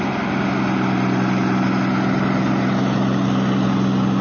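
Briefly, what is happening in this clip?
New Holland 8060 combine harvester running at a steady working speed while it cuts rice.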